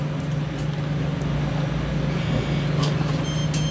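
Street noise dominated by a steady low hum like a running vehicle engine, with a short high-pitched beep about three and a half seconds in.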